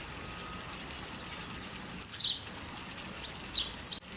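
Silvereyes calling: thin, high arching call notes, then louder clusters of sharp chirps a little over two seconds in and again near the end.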